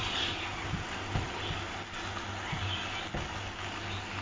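Small pieces of chicken and green chillies sizzling in oil in a pan, a steady hiss with a few light taps; the chicken has let out its water as it cooks.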